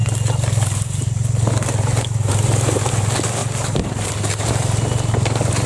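A steady low drone, like a distant engine, held at one pitch, with a steady high buzz over it and leaves and twigs rustling and crackling close by as someone pushes through undergrowth.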